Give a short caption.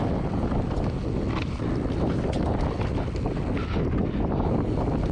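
Berria Mako full-suspension mountain bike descending a rocky dirt singletrack: tyres rolling over stones and the bike rattling and knocking over the rocks, under heavy wind noise on the microphone.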